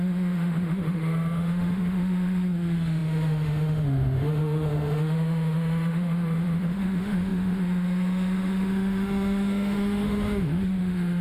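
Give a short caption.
Racing kart engine heard onboard, its revs rising and falling through the corners.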